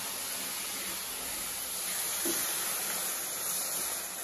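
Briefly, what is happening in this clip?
Sugar and a little water sizzling with a steady hiss in a hot stainless steel pan as it is stirred with a wooden spatula.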